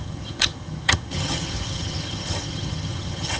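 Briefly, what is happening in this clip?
Zucchini being shaved into thin lengthwise strips with a wide stainless-steel hand slicer.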